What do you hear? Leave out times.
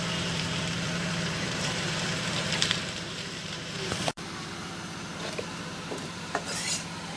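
Rohu fish pieces frying in oil in a black two-handled pan with a steady sizzle, while a metal spatula stirs them with scattered scraping clicks against the pan.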